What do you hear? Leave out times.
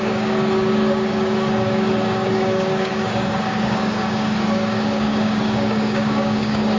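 Steady hum of workshop machinery running, with a constant low drone and even hiss.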